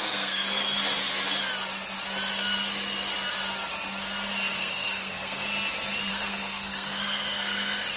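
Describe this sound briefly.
Electric angle grinder fitted with a sanding disc, running continuously as it sands a solid wood tabletop. The motor's pitch dips and recovers again and again as the disc is pressed and swept across the wood, over a steady hiss of abrasive on wood.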